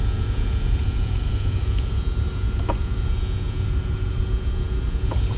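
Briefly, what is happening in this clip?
Steady drone of running machinery: a low rumble with several steady tones above it. A few light clicks of small parts being handled break through.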